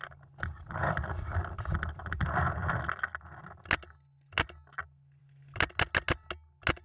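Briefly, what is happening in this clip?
Paintball marker firing in quick strings of several shots each, over and over. Between the strings come the rattle and scuffle of the player moving with the gun.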